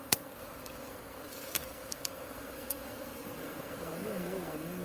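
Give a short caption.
Swarm of honey bees buzzing in a steady, even drone.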